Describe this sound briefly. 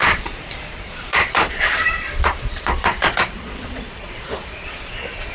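Hand tool scraping and rubbing in repeated rasping strokes.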